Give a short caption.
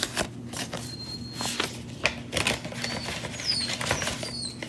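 Soft paper rustling and light clicks of a trading card and its paper envelope being handled.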